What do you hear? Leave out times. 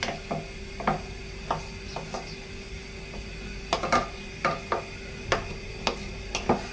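A spatula knocking and scraping against a metal pot of rice, water and milk.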